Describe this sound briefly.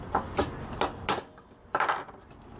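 Irregular sharp metallic clicks, taps and clinks as a screwdriver and pliers pry at and knock against the steel housing and thin metal cooling fins of a microwave magnetron being dismantled for its magnets.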